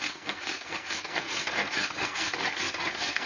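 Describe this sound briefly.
Kitchen herb chopper chopping fresh parsley and basil.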